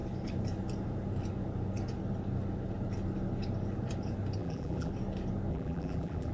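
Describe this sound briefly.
Close-mic chewing of a crispy fried egg roll: a steady run of small, irregular crackling clicks, over a steady low hum.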